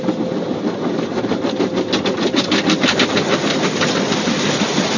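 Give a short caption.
Automatic car wash heard from inside the car: water jets and wash brushes beating on the bodywork and windows, a steady loud rush with a rapid clatter.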